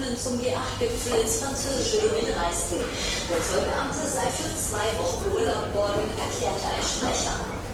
berlin, am treptower park: kaufhaus - the city, the country & me: department store
short soundwalk through a department store: department store news, sound of refrigerators, visitors, advertising announcements, department store wheather report
the city, the country & me: june 4, 2011
4 June, 16:00